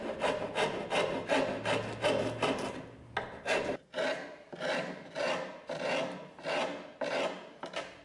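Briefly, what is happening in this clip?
Hand file rasping back and forth along the plywood edge of a boat-building form, fairing the bevel so the planking strips will lie flat.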